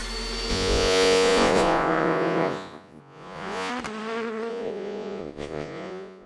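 Rally car engine revving hard, its pitch climbing and dropping sharply at each gear change, with a sharp crack from the car about two-thirds of the way in; the sound cuts off suddenly near the end.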